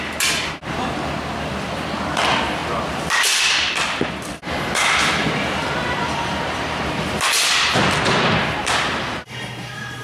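Softball bat striking pitched balls, a sharp crack every few seconds, each trailing off in the echo of a large indoor hall.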